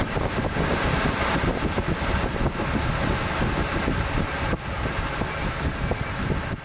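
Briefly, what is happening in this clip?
Chevrolet Volt brushless electric radiator cooling fans running on a PWM signal, giving a steady rush of air.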